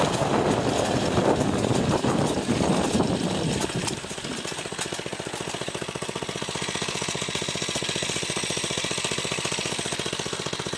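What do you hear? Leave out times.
A mini bike's small engine running as it rides a bumpy grass trail, heard from a helmet camera with rattling and wind noise.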